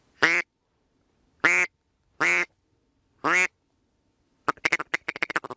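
Loud, close duck quacking: four drawn-out quacks about a second apart, then a fast run of short quacks near the end.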